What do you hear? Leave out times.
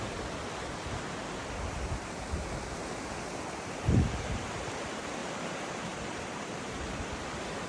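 Flooded stream, normally ankle deep and now several feet deep, rushing past in a steady roar of fast water.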